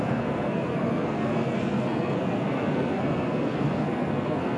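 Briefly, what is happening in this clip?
Jet airliner engine noise throughout. First the low rumble of a three-engined jet airliner climbing away.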